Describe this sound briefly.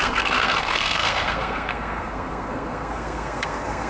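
Steady hum of urban traffic.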